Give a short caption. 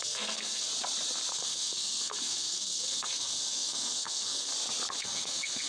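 A steady, dense, high-pitched insect chorus from the surrounding trees, with irregular sharp knocks of a basketball bouncing on the outdoor hard court several times.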